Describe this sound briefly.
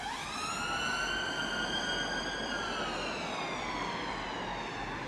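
Ambulance siren on emergency response. It starts as a slow wail rising and falling.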